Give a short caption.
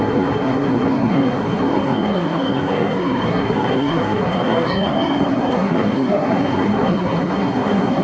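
JR electric train running steadily, heard from inside at the front: even rumble of wheels on rail with a low hum and a steady high whine, and a few faint clicks from rail joints.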